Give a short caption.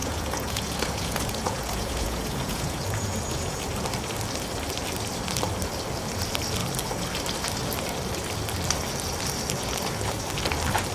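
Barbecue sizzling and crackling: a steady hiss with many small pops and crackles throughout.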